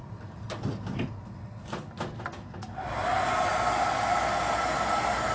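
Hand-held hair dryer switched on about three seconds in, blowing steadily with a faint hum, to dry the freshly airbrushed paint on a fishing lure. Before it, a few short clicks.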